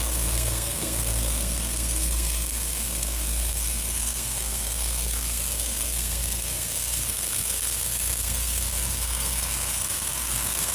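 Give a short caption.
Morning glory stick fireworks burning with a steady fizzing hiss of spraying sparks, over a low steady rumble.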